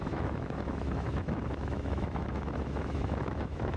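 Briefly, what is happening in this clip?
Triumph Tiger 1050's three-cylinder engine running hard, its note climbing several times as the bike accelerates through the gears and dropping briefly at a shift, over a steady rush of wind and road noise at the handlebar.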